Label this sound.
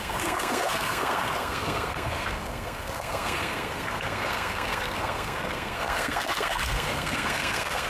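lake waves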